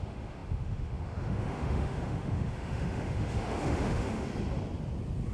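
Small ocean waves breaking and washing up a sandy shore, the surf swelling to a peak about three and a half seconds in and then easing back, with wind rumbling on the microphone.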